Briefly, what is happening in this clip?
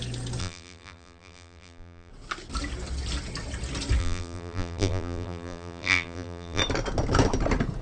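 Water running from a tap into a sink in two spells, the first steady.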